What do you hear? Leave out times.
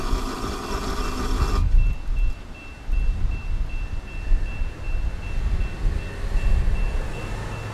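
Metra bilevel commuter train approaching and passing close by.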